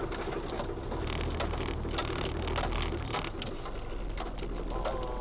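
Toyota Land Cruiser 4x4 driving over a rough forest track: a steady engine rumble with frequent knocks and rattles.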